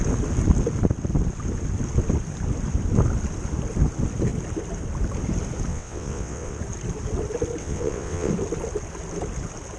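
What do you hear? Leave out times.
Wind buffeting the microphone and water rushing along the hull of a 12 ft flat iron skiff running downwind under sail, with an uneven, gusty rumble.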